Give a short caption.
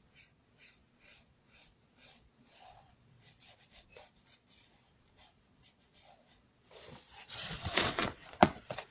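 A felt-tip marker colouring on paper, faint. It makes short scratching strokes in quick runs.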